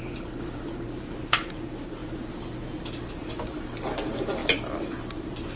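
Small clicks and taps from makeup items being handled, the sharpest about 1.5 s in and another about 4.5 s in, with a brief rustle just before the second. A steady low hum runs underneath.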